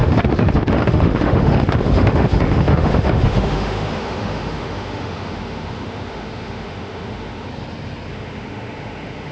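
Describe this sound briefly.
Carrier 48TFE008 rooftop packaged unit running.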